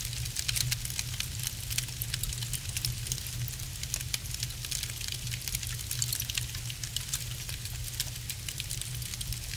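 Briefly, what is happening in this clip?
Wood fire crackling steadily with many small snaps and pops, over a low, even rumble.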